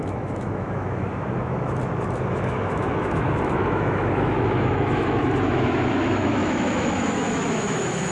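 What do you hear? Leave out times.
Lockheed C-130J Hercules on landing approach, its four Rolls-Royce AE 2100 turboprops and six-blade propellers droning steadily.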